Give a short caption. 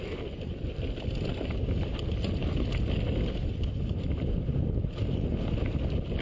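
Wind buffeting a helmet-mounted camera's microphone as a mountain bike descends, with the tyres and bike rattling over a dry, rocky dirt trail.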